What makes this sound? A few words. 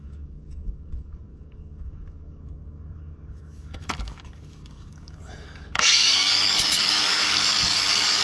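angle grinder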